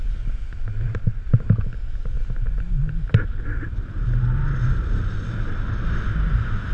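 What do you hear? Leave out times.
Snowboard riding through snow: a steady rumble and hiss of the board sliding and carving, with wind on the camera's microphone and many sharp knocks from the board and camera mount.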